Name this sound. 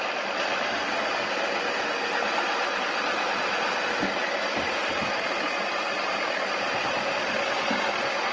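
toy washing machine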